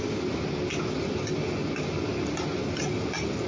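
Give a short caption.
Chicken pieces frying in hot oil in a non-stick pan, a steady sizzle, while a metal spoon stirs them.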